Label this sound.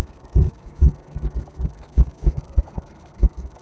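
car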